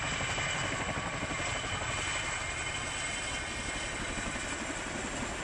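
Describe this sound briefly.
CH-47J Chinook tandem-rotor helicopter taking off.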